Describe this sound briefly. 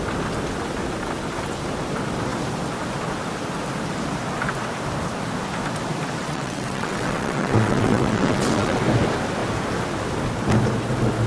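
Thunderstorm: steady rain with rolling thunder.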